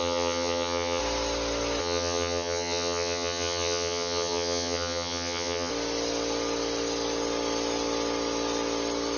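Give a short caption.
Compressed-air hopper spray gun hissing steadily as it sprays cork render onto a wall, over a steady machine hum.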